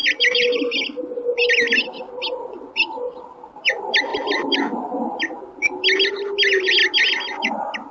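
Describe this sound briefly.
House finch nestlings begging to be fed.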